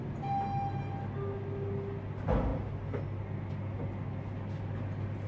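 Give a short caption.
Guangri machine-room-less elevator car riding up with a steady low hum.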